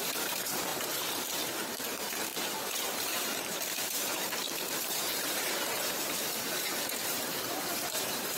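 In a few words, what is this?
leaf rustling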